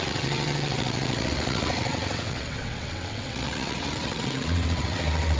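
Motorcycle engine idling with a rapid, even low beat, getting louder about four and a half seconds in.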